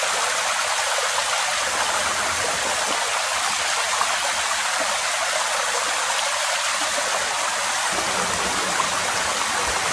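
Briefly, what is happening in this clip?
Small waterfall spilling down a rock face into a shallow stream: a steady rush of falling water.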